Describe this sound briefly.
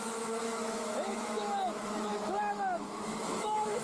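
A pack of Rotax Max 125 cc single-cylinder two-stroke kart engines racing on the circuit. Many overlapping engines rise and fall in pitch as the karts brake for corners and accelerate out of them.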